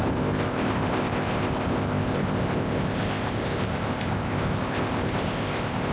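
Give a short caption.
Loud, steady rush of big whitewater rapids, the churning water making a continuous noise with no break.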